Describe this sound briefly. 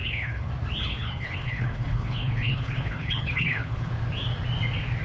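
Caged red-whiskered bulbuls singing: short, bright warbled phrases repeated one after another, over a steady low hum.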